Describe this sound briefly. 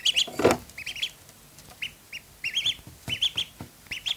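Ducklings peeping.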